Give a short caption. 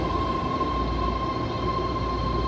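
BART train pulling into a station platform and braking to a stop.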